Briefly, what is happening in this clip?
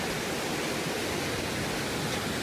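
Steady, unchanging rush of a 25-foot waterfall's whitewater.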